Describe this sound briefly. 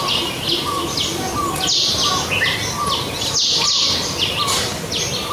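Birds chirping: short high chirps repeated all through.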